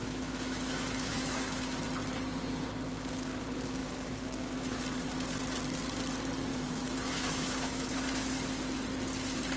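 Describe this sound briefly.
Excavator-mounted hydraulic mulcher head running on a Volvo 150 wheeled excavator, its rotor shredding brush and small saplings over a steady machine hum. The shredding gets louder several times as the head bites into denser growth.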